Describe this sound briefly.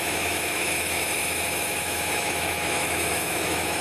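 Norfolk Southern diesel locomotives rumbling slowly past at close range, their engines making a steady pulsing drone.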